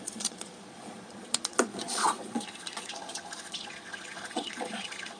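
Toothbrush scrubbing teeth in faint, irregular scratchy strokes with small clicks, and water dripping at a bathroom sink.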